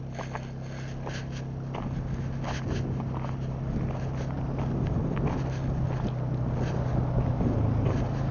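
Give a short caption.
Side-by-side utility vehicle's engine running at a steady pitch, growing louder as it approaches.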